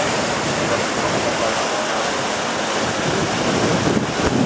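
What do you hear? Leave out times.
Horcones River rushing steadily through rapids and small waterfalls between granite boulders.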